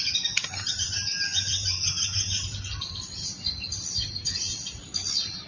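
A steady high insect drone with birds chirping over it, and a single sharp click a little under half a second in.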